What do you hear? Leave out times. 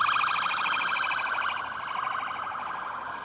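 Sirens of a police escort.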